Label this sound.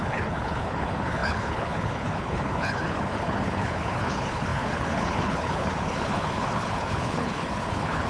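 pickup truck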